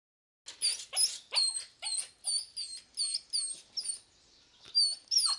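Small puppy giving a run of short, high-pitched yips, about two a second, starting about a second in, with a short pause shortly after the middle.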